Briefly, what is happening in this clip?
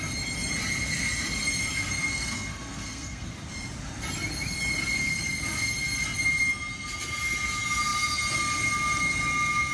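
A long freight train of covered hopper wagons rolling past with a continuous low rumble. High steady squealing tones from the wheels on the rails come and go throughout.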